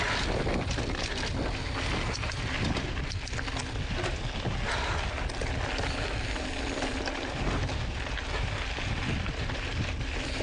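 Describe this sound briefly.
Wind buffeting the microphone of a chest-mounted GoPro on a moving mountain bike, over tyres rolling on dirt and loose gravel. Scattered clicks and rattles come from the Giant Fathom 2 hardtail's frame and drivetrain over the rough trail.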